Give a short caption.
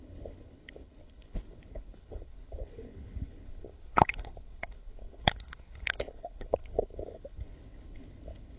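Underwater sound heard through a camera's waterproof housing: a low rumble of water moving past.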